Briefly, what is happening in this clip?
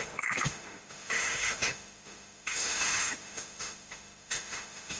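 Computer keyboard typing.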